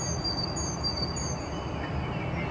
An (inevitably) urban Dawn Chorus, recorded in confinement. While the lockdown had silenced most of the traffic and city rumble, changing to Summer Daylight Saving Time pushed ahead the start of the working day for the few industries that kept going, so it coincided with the high point of the daily dawn chorus.
Castilla y León, España, 7 April 2020